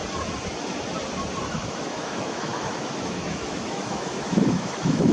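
Steady rushing wind noise on the microphone, with two louder low bursts near the end.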